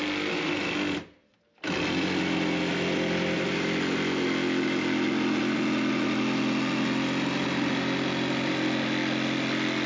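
Milwaukee M12 Fuel Hackzall one-handed reciprocating saw running steadily as it cuts into a bathroom vanity top. The sound drops out for about half a second about a second in, then runs on steadily.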